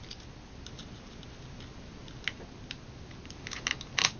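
Scattered small clicks and light taps of screws and the plastic casing of a cordless screwdriver being handled as it is taken apart, with a quick cluster of louder clicks shortly before the end.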